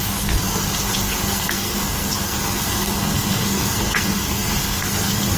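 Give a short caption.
Potato pancakes frying in sunflower oil and butter, a steady sizzle with scattered small pops and ticks, while a plastic slotted spatula turns them over in the pan.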